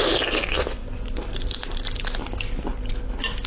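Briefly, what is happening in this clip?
Close-miked eating of shell-on shrimp: many crisp bites, crunches and chewing sounds.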